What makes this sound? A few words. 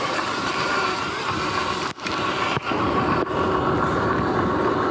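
electric dirt bike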